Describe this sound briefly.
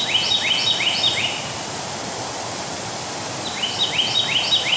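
Steady rushing of a stream spilling over small travertine cascades.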